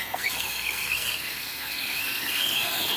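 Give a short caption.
Large-scale electric RC short-course trucks racing on dirt: the high-pitched whine of their brushless motors and drivetrains rising and falling as they speed up and slow down.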